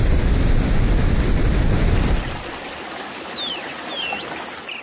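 A steady rushing noise, loud and deep for the first two and a half seconds, then softer, with a few short rising and falling chirps in the second half; it fades out at the end.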